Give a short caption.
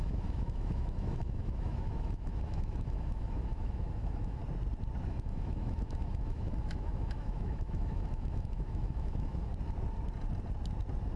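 Wind rushing over a wing-mounted camera's microphone on a hang glider in flight: a loud, steady low rumble, with a faint steady whistle running under it.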